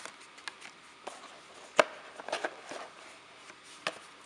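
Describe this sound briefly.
Light, scattered clicks and rustles of a gift box being handled and opened in the hands.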